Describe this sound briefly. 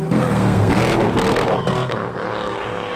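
Performance car engines accelerating away, the exhaust revving up and down in pitch.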